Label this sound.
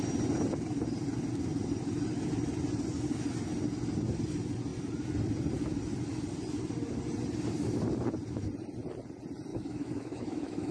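diesel locomotive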